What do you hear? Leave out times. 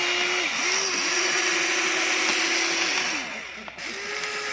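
Small electric gear motors of a Huina remote-control toy excavator whining as it works its arm and bucket through mud.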